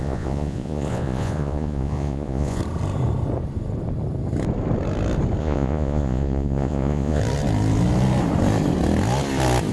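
Quad bike (ATV) engine running under way, with a steady low rumble that revs up and down several times in the second half.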